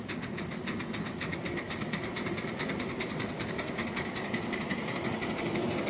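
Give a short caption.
A 5-inch gauge live-steam model of a GWR 15xx pannier tank locomotive pulling away and gathering speed.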